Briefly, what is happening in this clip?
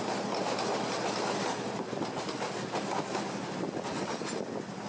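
Diesel-hauled passenger train passing close by on the coastal line.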